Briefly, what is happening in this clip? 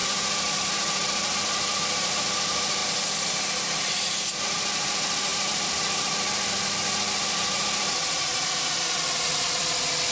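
Belt grinder running steadily: its motor and abrasive belt over a large contact wheel make a continuous whir and hiss.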